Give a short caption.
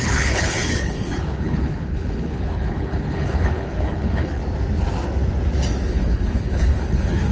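Manifest freight train's cars rolling past close by: a steady rumble of steel wheels on rail.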